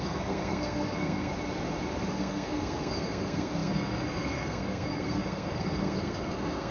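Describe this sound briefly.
Vande Bharat Express electric multiple-unit train rolling slowly alongside a station platform: a steady running noise with a low hum and a thin, higher whine.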